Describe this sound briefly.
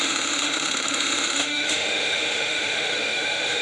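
Juki 372 industrial button-sewing machine running: its motor hums steadily throughout.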